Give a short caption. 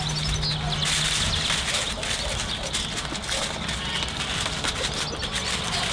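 Aluminium foil crinkling and rustling as it is pressed and crimped around the rim of a tray, in irregular crackles.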